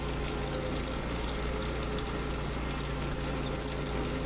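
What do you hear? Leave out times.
Walk-behind power rake (dethatcher) working a lawn: its small engine runs at a steady speed while the tines rake through the grass.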